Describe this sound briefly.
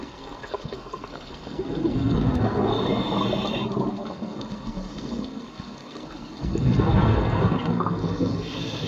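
Scuba diver breathing through a regulator underwater.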